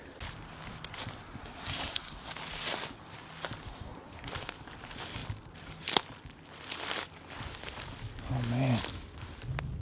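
Footsteps rustling and crunching through dry grass and brush, in uneven steps, with a single sharp click or snap about six seconds in. A man's voice is heard briefly near the end.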